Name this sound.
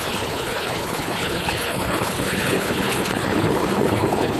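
diesel locomotive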